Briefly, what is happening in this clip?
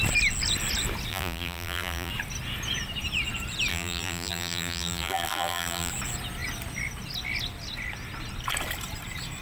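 Hooked mrigal carp splashing at the water's surface as a landing net is worked around it.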